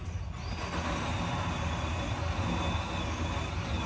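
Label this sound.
chainsaw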